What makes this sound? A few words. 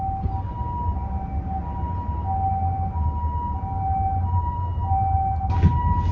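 siren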